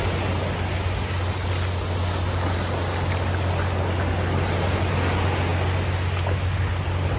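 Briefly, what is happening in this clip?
Small surf breaking and washing up a sandy beach, a steady unbroken rush of water.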